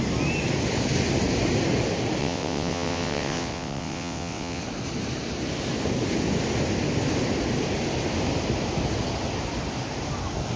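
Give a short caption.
Waves washing onto a sandy beach.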